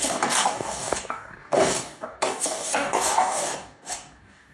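Steel drywall finishing knife scraping wet setting-type joint compound across a ceiling, in several long strokes that stop about four seconds in.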